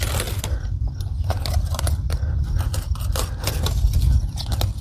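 Steel fence wire and a screwdriver clicking and scraping against each other as gloved hands work a barbed-wire splice loop: a string of small, irregular metallic ticks.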